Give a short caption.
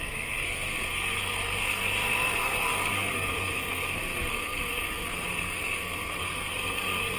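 Dual-sport motorcycle engine running under way on a dirt trail.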